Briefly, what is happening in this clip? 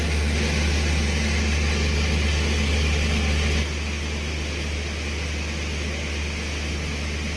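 Railway locomotive running close by.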